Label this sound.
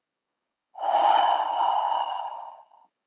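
breathing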